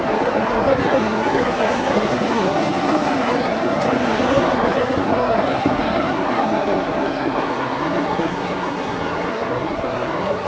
Cerezales del Condado, León, España - Taller MT Soplete